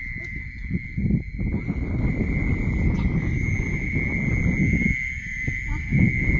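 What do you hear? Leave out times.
A steady, high-pitched night chorus of frogs and insects. Under it runs a heavy low rumble of the microphone being handled and carried while wading.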